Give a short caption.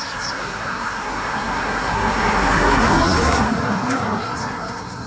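A vehicle passes on the road.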